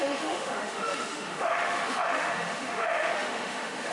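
Vizsla barking three times in quick, short yips, about half a second apart, with excited start-line eagerness.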